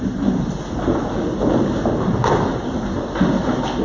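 A congregation sitting down: chairs shifting and a room of people rustling and shuffling, with one sharp knock just past halfway.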